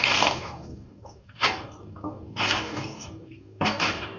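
Tamarind water poured into a pan of curry masala, the pour ending about half a second in; then a few short, soft sloshes as the curry is stirred with a spoon.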